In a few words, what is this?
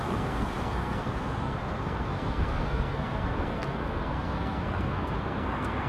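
traffic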